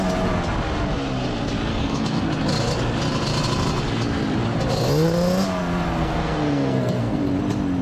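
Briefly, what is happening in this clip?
Yamaha Banshee 350's twin-cylinder two-stroke engine running at a steady cruise, its pitch wavering.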